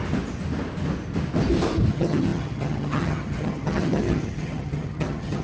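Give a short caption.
Two boxers sparring in a ring: a busy, irregular run of thuds, knocks and scuffs from feet moving on the canvas floor and gloves landing.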